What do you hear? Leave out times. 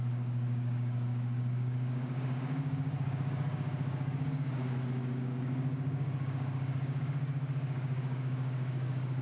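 Class 55 Deltic diesel locomotive, its two Napier Deltic two-stroke engines running steadily.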